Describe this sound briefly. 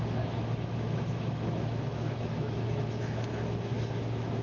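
Electric passenger train running, heard inside the carriage: a steady low hum over the rolling rumble of the wheels on the rails.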